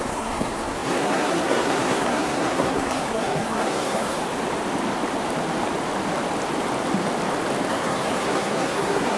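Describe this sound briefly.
Steady rush of a shallow mountain stream running fast over rocks.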